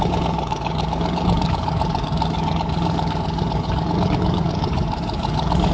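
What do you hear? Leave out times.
A drag car's engine idling loudly and steadily at the starting line, with a rough, pulsing beat and its pitch wavering slightly now and then.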